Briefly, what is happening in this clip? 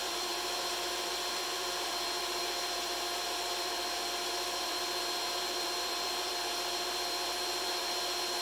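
DeWalt benchtop thickness planer running steadily, a board on a carrier board feeding through it, with a constant high whine over the motor noise.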